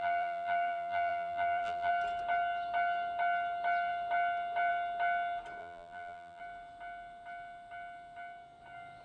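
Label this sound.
crossing bell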